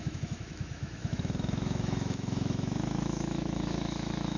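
Motorcycle engine running close to the microphone, its firing pulses uneven and dipping in loudness for about the first second, then picking up into a steady run.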